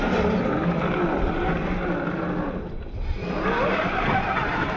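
Electric motor and drivetrain of a DF Models DF4S Toyota 4Runner RC crawler whining as it churns its tyres through mud. The pitch rises and falls with the throttle and drops away briefly about three seconds in.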